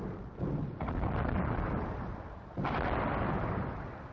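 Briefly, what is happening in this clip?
British artillery and mortar barrage.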